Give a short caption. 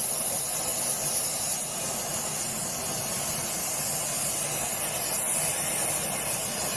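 Gas torch flame hissing steadily as it heats the clamped cast-iron body of a bent Record 010 bench rebate plane, to set the body straight against the bar it is clamped to.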